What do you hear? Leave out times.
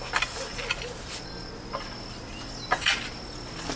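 Metal tines of a pitchfork clicking and scraping as it is worked through compost and wood-chip mulch, in scattered sharp strikes.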